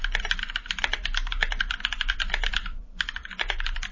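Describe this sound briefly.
Fast, continuous typing on a KBD67 gasket-mounted mechanical keyboard with NovelKeys Cream linear switches and Tai-Hao ABS keycaps: a rapid, even clatter of keystrokes with a few short pauses.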